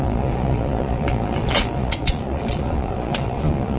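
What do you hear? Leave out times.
Metal knife and fork cutting into a lobster tail: scattered light clicks and scrapes of the cutlery against the shell and plate.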